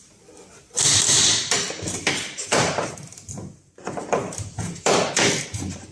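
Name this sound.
ratchet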